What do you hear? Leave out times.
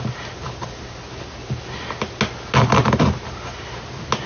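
Razor blade cutting into a sheet by hand.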